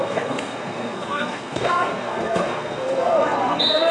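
Voices of players and spectators calling out over the noise of a water polo game in an outdoor pool, with a sharp knock about two seconds in and a short, high whistle blast near the end.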